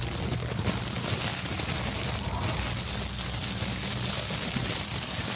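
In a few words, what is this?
hiss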